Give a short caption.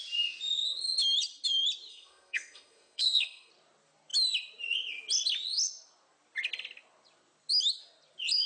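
Oriental magpie robin singing.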